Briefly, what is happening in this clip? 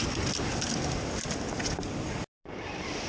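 Steady rush of ocean surf and wind on the microphone.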